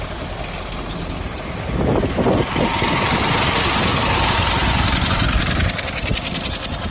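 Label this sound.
car engine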